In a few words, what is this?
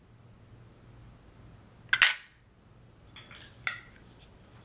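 toy blocks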